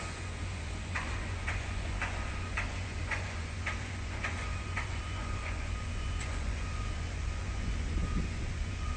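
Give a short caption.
Dry-dock work noise: machinery runs with a steady low drone under a string of sharp knocks.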